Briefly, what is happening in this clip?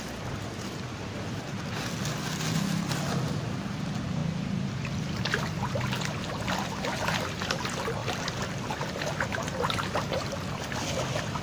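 A dense crowd of fish churning and splashing at a pond's surface in a feeding frenzy: a continuous watery crackle of many small splashes.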